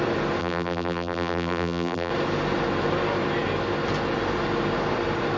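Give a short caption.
1942 Niles vertical lathe running: a steady mechanical hum with a constant whine from its gear drive.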